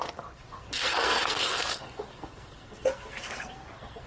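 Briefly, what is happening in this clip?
Snails tipped from a metal bowl into a steel pot, their shells rattling against the metal.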